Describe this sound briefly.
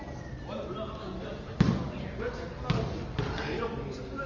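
Basketball bounced on a wooden gym floor before a free throw.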